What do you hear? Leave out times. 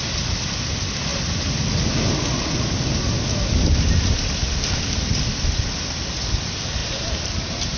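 Heavy rain pouring down in a continuous hiss.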